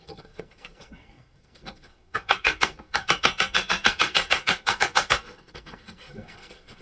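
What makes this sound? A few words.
mallet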